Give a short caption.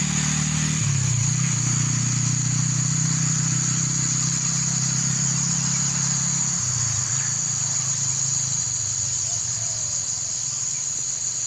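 Steady high-pitched insect trilling throughout.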